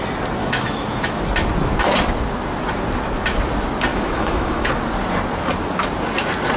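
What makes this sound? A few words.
tyre lever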